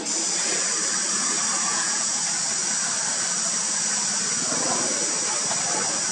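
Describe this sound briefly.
Outdoor ambience: a steady, high-pitched hiss that does not change, with a faint murmur lower down.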